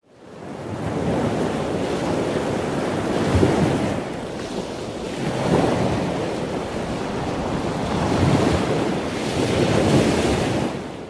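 Ocean surf: waves breaking and washing in, swelling and easing several times. It fades in at the start and fades out near the end.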